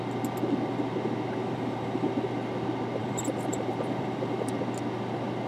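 Steady hum and hiss of a bench fume extractor's fan, with a few faint ticks.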